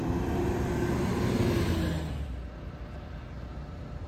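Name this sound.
truck engine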